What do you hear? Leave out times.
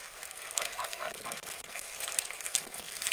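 Canada geese honking now and then over the splash and lap of water as the geese up-end to feed.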